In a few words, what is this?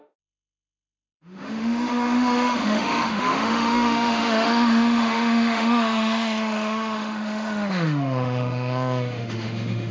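car engine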